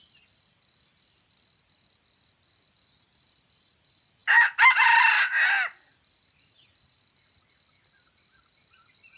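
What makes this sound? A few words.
rooster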